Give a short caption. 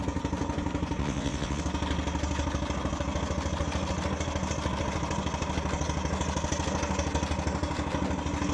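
Miniature coal-fired steam traction engine under way, running steadily with a fast even exhaust beat and mechanical clatter.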